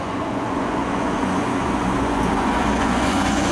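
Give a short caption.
Road traffic passing.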